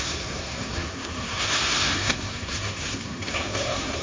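Cloth rag rubbing over a cast-iron engine cylinder block, wiping off valve-lapping compound: soft, uneven swishing and rustling.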